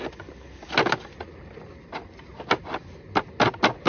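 Wooden knocks and clicks from a roll-up slatted wooden camping table top being pressed and tapped into its frame. A few separate knocks come first, then a quick run of knocks from about three seconds in.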